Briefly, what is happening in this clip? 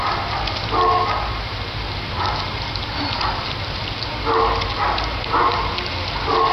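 Piglets grunting.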